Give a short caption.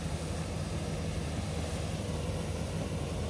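Old Allis-Chalmers combine harvester running steadily as it harvests wheat: its diesel engine drones, with the noise of the threshing machinery over it.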